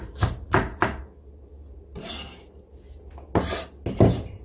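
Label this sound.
kitchen knife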